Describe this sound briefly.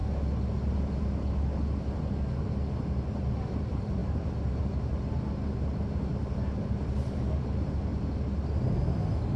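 Caterpillar C13 ACERT inline-six diesel of a 2009 NABI 40-SFW transit bus idling steadily while the bus stands still, heard from inside the bus.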